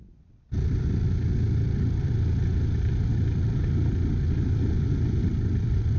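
Tohatsu outboard motor running steadily with the dinghy under way, heard close up from a camera mounted just behind it; the sound cuts in abruptly under a second in.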